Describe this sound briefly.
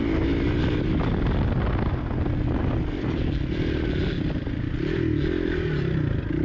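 Dirt bike engine revving up and dropping back over and over as the rider works the throttle through the course, heard up close, with some clatter mixed in.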